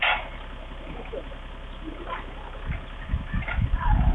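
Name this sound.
dog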